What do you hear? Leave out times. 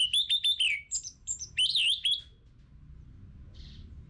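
Orange-headed thrush singing.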